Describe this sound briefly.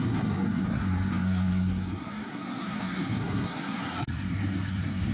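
Kubota DC70 combine harvester's diesel engine running steadily, a constant low hum.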